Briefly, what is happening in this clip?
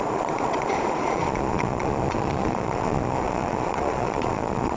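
Steady rushing of strong wind blowing across the microphone, with scattered sharp clicks.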